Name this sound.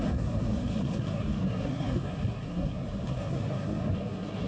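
lawn mower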